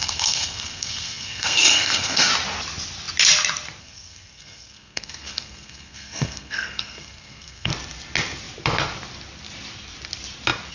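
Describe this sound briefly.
Spatula clinking and scraping against a glass mixing bowl while stirring donut dough of flour and egg.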